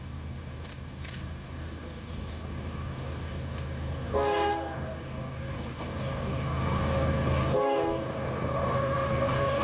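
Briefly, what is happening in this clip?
Diesel locomotives of a loaded BNSF coal train running past.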